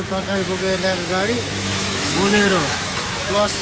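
A man talking, with street traffic noise underneath.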